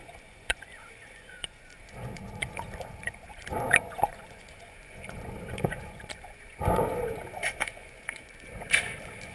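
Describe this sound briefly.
Water sounds around an underwater camera.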